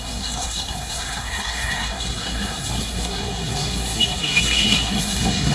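A plastic spoon stirring fish pellets in a plastic cup, with faint scattered clicks, over a steady low hum. A few short bird calls sound in the background.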